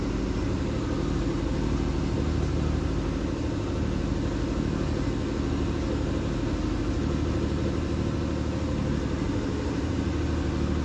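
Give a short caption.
A fishing boat's engine running steadily under way, over the rush of its wake.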